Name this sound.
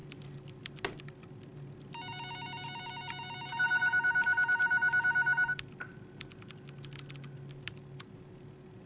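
telephone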